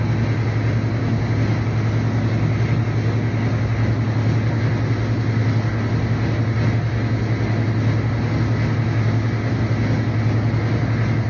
Sound effects > Objects / House appliances
My washer and dryer running at the same time and creating a composite rhythm. Recorded on my iPhone 15 Pro and edited in Logic Pro X.
electric, household